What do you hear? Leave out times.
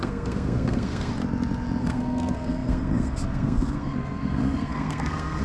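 Model aircraft petrol engine running steadily.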